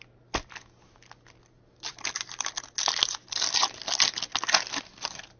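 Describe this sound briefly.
Foil wrapper of an Upper Deck hockey card pack being torn open and crinkled.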